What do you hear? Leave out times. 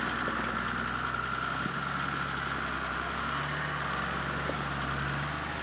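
Toyota Land Cruiser HDJ80's turbodiesel engine running with a steady low note as the truck crawls slowly over rough ground.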